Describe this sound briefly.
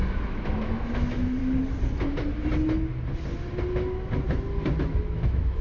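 Hankyu 7000-series electric train accelerating, heard from on board: its motor whine climbs slowly in pitch as it gathers speed, over a steady running rumble with scattered clicks from the wheels on rail joints.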